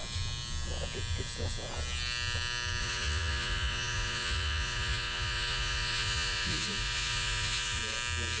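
Cordless electric hair trimmer buzzing steadily as it trims a full beard along the jawline and neck.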